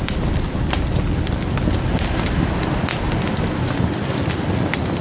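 Wood fire crackling: a few sharp, isolated pops over a low steady rumble.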